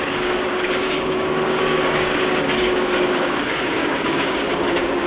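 Machinery of an onshore concrete mixing plant and concrete pump running: a steady mechanical drone with a steady hum.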